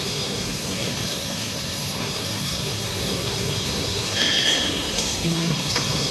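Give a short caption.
CNC vertical machining center milling a shredder blade segment with an end mill: a steady machining noise with several steady tones.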